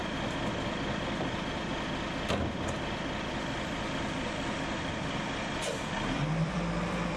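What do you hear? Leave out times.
Rear-loader garbage truck's diesel engine running steadily at idle.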